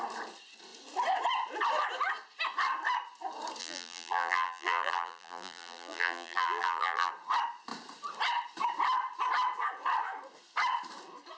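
Yorkshire terriers barking over and over, short barks coming in quick runs at a toy radio-controlled car.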